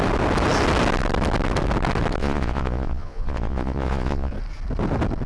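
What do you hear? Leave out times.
Loud, steady wind buffeting on the microphone of a camera riding on a moving vehicle, mixed with the vehicle's road noise; it drops off briefly a few times.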